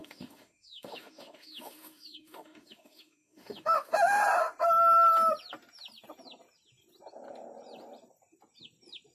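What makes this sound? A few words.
rooster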